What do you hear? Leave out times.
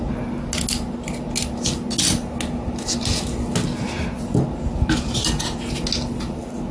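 Irregular small clicks and taps of plastic and metal as a chatterbox BiT-2 intercom's circuit board and plastic housing are handled and pressed together.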